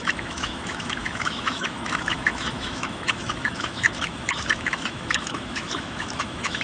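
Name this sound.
dog licking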